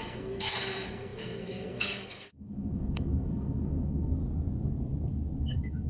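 Dishes and cutlery clinking in about three quick bursts. About two seconds in it cuts to the steady low rumble of a moving car, heard inside the cabin.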